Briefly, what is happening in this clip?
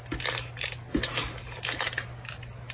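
Paper and cardstock being handled and pressed down on a tabletop: soft rustles with scattered light clicks and taps.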